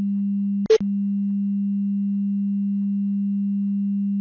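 A steady 200 Hz sine test tone for a left/right stereo speaker check. About a second in, a short loud click breaks the tone, where the test switches from the left channel to the right.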